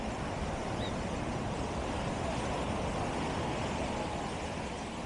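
Surf washing onto the beach, a steady rushing noise that swells over a few seconds and eases off again, with a low rumble underneath.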